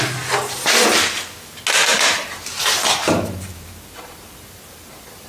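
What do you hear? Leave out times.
Handling noise from a tape-wrapped extruded polystyrene foam cockpit mold being pressed and settled onto a wooden kayak deck over dots of hot glue: scraping and rubbing with light knocks.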